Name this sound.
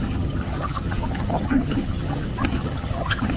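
rooster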